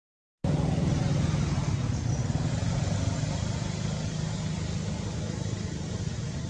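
Steady low rumble of motor-vehicle noise, like nearby road traffic, which drops out completely for about half a second near the start.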